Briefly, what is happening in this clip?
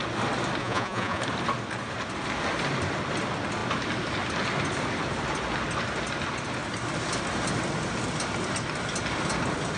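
High-speed packaging machine for frozen hamburger patties running, with a steady dense clatter of many rapid clicks over a continuous mechanical noise.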